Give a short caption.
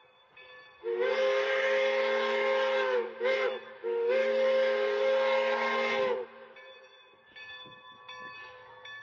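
Train whistle sounding a chorded note in the long, long, short, long pattern of the grade-crossing signal, the loudest thing here. Afterwards the train's running noise beats in a steady rhythm.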